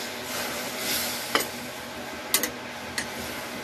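Metal spatula stirring vegetables in a wok of boiling water, over a steady hiss from the water. The spatula knocks sharply against the metal pan about three times.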